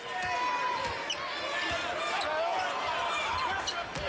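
A basketball dribbled on a hardwood court, with short high squeaks of sneakers, over the steady murmur of an arena crowd.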